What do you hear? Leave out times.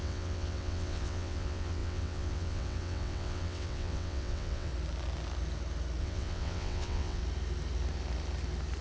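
A steady low hum with a faint hiss, unchanging, with no distinct knocks or other events.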